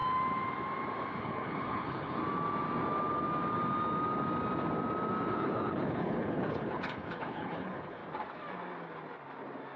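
Mitsubishi Lancer Evo X rally car heard from inside the cabin at speed on a straight, with a high whine climbing slowly in pitch for about six seconds. The sound then eases off and grows quieter towards the end as the driver lifts and slows for a chicane.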